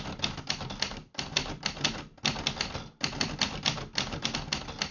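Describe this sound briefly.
Typewriter keys clacking in rapid, continuous typing.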